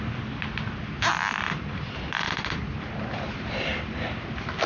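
Two short bursts of a power driver, about a second apart, snugging up bolts, with a few light clicks and knocks before and after.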